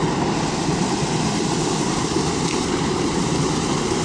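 Steady rush of water pouring over a small concrete weir into a channel, with one brief faint click about two and a half seconds in.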